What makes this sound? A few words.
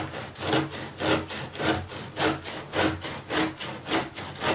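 knife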